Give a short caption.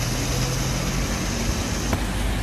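Road traffic passing: steady engine and tyre noise from cars.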